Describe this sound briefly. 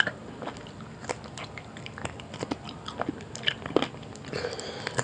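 Close-up chewing and biting of roti rolled with egg and chicken curry: a steady run of short mouth clicks and smacks.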